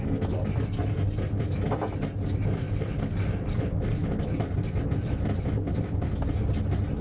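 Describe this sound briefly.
Two-wheeled pull cart carrying a camera obscura rolling along a paved road, a steady low rumble with constant small rattles and clicks, heard from inside the cart's enclosed viewing box.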